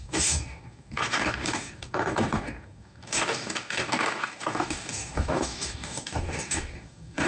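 Toy groceries being handled and put into a small metal wire shopping basket: a string of light, irregular clicks, knocks and rustles, a little louder near the end.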